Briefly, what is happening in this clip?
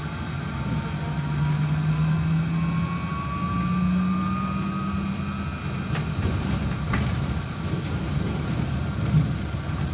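Solaris Trolino 12 trolleybus heard from inside the cabin: the electric traction drive whines, rising slowly in pitch as the bus picks up speed, over a steady low hum and road noise.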